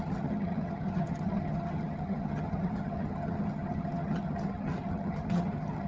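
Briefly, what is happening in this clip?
Steady low mechanical hum, like a motor or appliance running, with a few faint light clicks.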